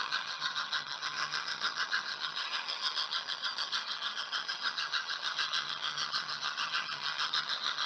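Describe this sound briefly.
HO-scale model freight train running past on the layout track: a steady dense clatter of small metal wheels on rail.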